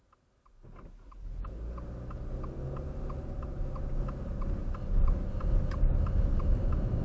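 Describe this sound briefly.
Car turn-signal indicator ticking evenly in a quiet cabin.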